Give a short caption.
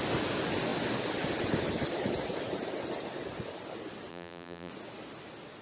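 Rushing water of Wahkeena Falls, a 242-foot waterfall, heard close.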